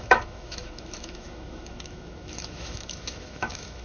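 Garlic cloves being crushed in a handheld metal garlic press, with a knife scraping the pressed garlic off the press. A few sharp clicks come in the first half second, then quieter scraping and occasional small clicks.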